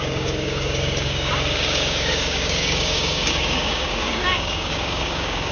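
Busy outdoor market ambience: an engine running steadily with a low hum that fades out about one and a half seconds in, over a general background wash and distant voices.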